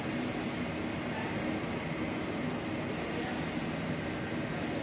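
Chain grate coal-fired boiler plant running: a steady, loud, even machinery noise with a faint low hum underneath.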